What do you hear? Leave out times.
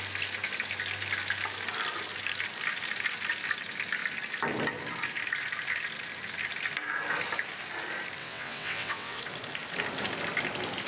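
Beef chapli kababs frying in hot fat-tail sheep (dumba) tallow in a wide, flat iron karahi: a steady, dense sizzle of bubbling fat.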